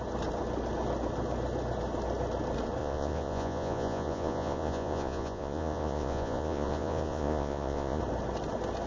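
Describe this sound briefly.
Cessna 172's piston engine idling steadily at low power, heard from inside the cockpit.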